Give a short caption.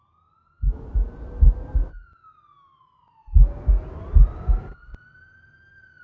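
A police siren wails in slow rises and falls.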